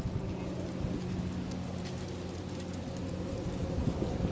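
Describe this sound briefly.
Wind buffeting an outdoor microphone: a low rumble that rises and falls unevenly, over a faint steady hum.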